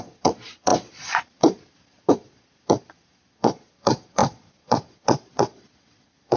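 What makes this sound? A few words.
stylus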